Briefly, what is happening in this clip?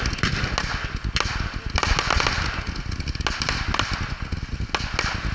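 Ground-level fireworks going off: a fast, irregular string of sharp cracks and bangs.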